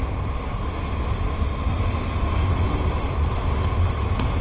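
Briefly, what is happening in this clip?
Wind rushing over the microphone of a riding motorcycle, with the engine and tyres droning steadily at cruising speed.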